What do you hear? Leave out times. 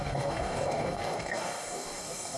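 Scuba diver breathing through a regulator underwater, in a slow cycle of a few breaths: each inhalation a steady hiss, each exhalation a crackling, rumbling burst of bubbles.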